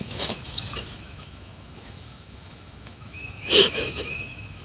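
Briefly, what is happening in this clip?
Mostly quiet outdoor background, broken by a few faint, short splashes: a dog stepping and nosing in water pooled on a sagging pool cover.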